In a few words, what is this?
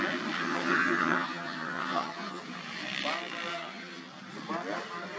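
dirt bike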